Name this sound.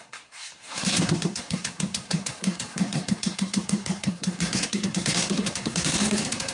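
small engine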